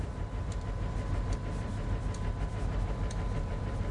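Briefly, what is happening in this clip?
EMD GP38-2 diesel-electric locomotive's 16-cylinder two-stroke diesel engine idling steadily.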